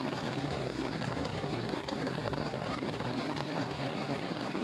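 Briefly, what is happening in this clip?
Steady rushing noise of an airliner's jet engines and airflow, heard inside the passenger cabin during the climb after take-off.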